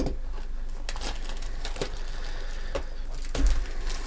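Crinkling and rustling of a cardboard trading card box and its wrapper being handled and opened, in a few short crackles about a second apart, the loudest about three and a half seconds in.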